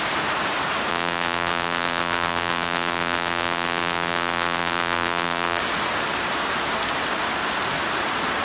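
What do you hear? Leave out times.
Heavy rain falling steadily, a dense, even hiss that keeps up without a break.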